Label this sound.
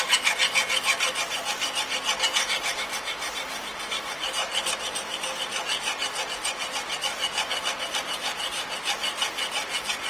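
file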